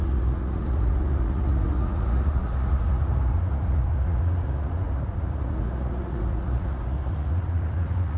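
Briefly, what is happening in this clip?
Commuter train's diesel locomotive running under power as the train pulls out of the station, a loud steady low engine drone.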